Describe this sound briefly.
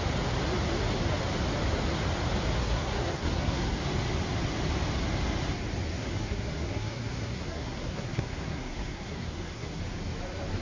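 Rhine Falls, Europe's largest waterfall, in high flow.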